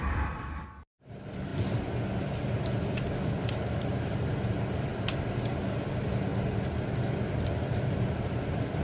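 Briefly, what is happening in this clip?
Wood fire burning in a fireplace: a steady low rush with many irregular sharp crackles and pops.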